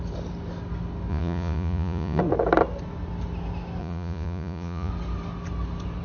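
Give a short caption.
Restaurant dining-room background with a steady low hum.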